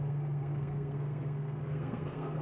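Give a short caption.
Turbocharged 2002 Hyundai Tiburon's 2.0-litre four-cylinder engine working hard on a track lap, heard from inside the cabin.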